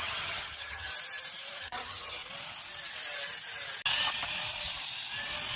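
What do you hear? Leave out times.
Angle grinder cutting steel flat bar.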